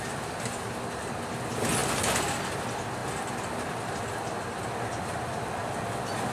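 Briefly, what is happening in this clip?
Scania K310UB diesel bus heard from inside the cabin while cruising on an open road: steady engine and road noise. Brief louder swells rise over it a few times.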